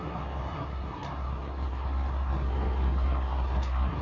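Low rumble of a road vehicle's engine going past, building to its loudest about three seconds in and dropping away near the end.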